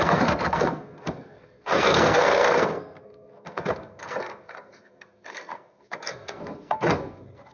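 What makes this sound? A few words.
power tool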